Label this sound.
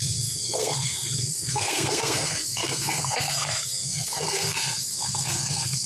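water wading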